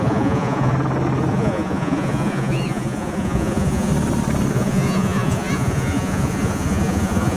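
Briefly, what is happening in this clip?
Roadside sound at a pro bike race.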